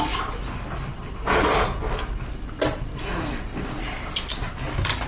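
Handling noises at a counter: a short scrape about a second in, the loudest sound, then a few sharp clicks and taps, as of a spoon and dishes.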